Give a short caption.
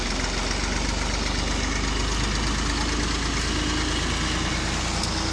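Massey Ferguson MF 240 tractor's three-cylinder diesel engine running steadily.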